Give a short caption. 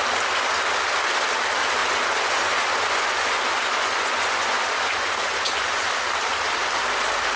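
Rain falling on a perspex (clear plastic) shed roof: a steady dense patter of drops, with occasional sharper individual drop hits.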